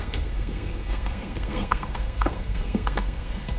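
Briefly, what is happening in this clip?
Handling noise as an LED strip's wire is fed through the motorcycle's plastic trim: scattered light clicks and taps.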